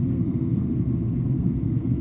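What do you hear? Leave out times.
Steady cabin rumble of a Boeing 777-300ER airliner in cruise: a deep, even roar of engine and airflow noise.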